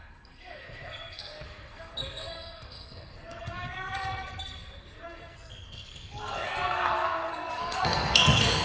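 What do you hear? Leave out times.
Basketball game sounds: a ball bouncing on a hardwood court, with players' voices.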